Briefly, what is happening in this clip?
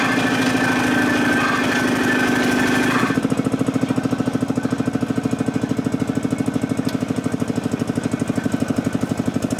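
Powered sugarcane crushing mill running steadily as cane is fed through its rollers.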